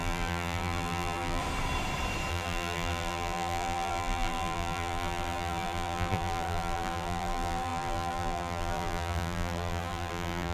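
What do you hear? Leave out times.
Electric motor of a 200-litre mild-steel stirrer tank running steadily, driving its agitator shaft through the liquid.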